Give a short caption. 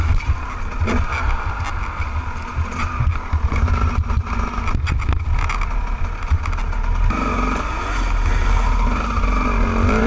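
Enduro dirt bike engine revving up and down over and over as it works up a steep, loose rocky slope, heard from a helmet camera with heavy wind and rumble on the microphone. Sharp knocks a few times from the bike bumping over rocks.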